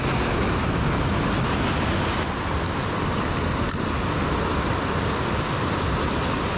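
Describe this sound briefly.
Ocean surf breaking and washing over a rocky reef shoreline in a steady rush, with wind noise on the microphone.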